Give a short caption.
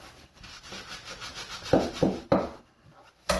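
Green abrasive scouring pad scrubbing the steel blade and spine of a vintage Wusthof kitchen knife laid on a wooden board, a scratchy rubbing in back-and-forth strokes that clean off grime before sharpening.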